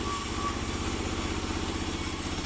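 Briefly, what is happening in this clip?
Sawmill running steadily with an engine-like drone as a pine log is pushed through the saw.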